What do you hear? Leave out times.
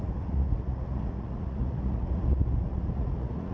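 Wind rushing over a GoPro's microphone in paraglider flight.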